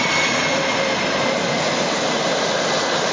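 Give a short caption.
F/A-18 twin jet engines running: a steady jet noise with a whine.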